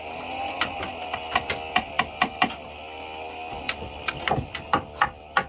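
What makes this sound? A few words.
hammer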